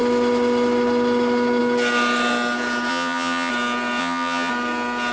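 Kity 636 planer/thicknesser running in thicknesser mode with a steady motor hum. About one and a half seconds in, a board starts through the cutter block, adding a bright planing hiss that then slowly tapers off.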